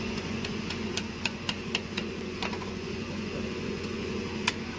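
Hammer tapping a screwdriver into the seam of a Mercedes-Benz ML 350 transfer case to split the case halves apart: about ten light, sharp taps at uneven intervals, most in the first three seconds and two near the end, over a steady low hum.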